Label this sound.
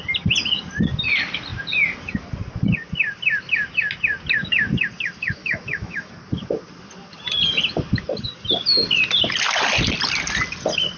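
birds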